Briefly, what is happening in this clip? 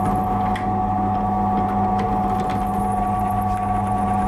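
Drill press running steadily.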